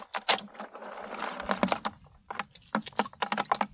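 Freshwater snails handled in a plastic bucket, their shells clicking and knocking against each other and the bucket wall: a run of quick, irregular clicks in clusters.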